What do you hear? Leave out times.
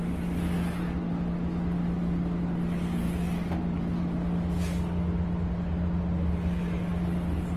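A steady low hum with a constant tone.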